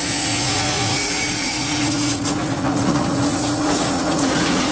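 A workshop machine or power tool running with a steady hum, joined about two and a half seconds in by a regular rasping like sawing wood, about three strokes a second.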